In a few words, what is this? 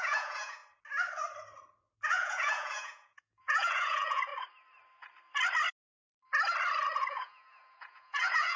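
turkey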